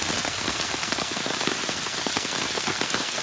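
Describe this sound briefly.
Heavy rain falling on muddy floodwater covering a road: a steady, dense hiss of drops with fine patter throughout.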